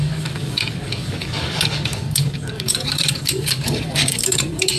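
Small steel parts clicking and clinking as a presser-foot lifter rod is worked out of the mechanism of an opened high-speed industrial sewing machine. The sharp clicks come in quick clusters, thickest in the second half, over a steady low hum.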